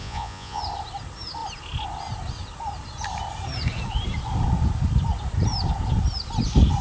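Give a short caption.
Savanna birds chirping and calling.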